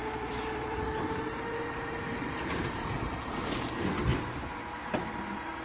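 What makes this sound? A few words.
garbage truck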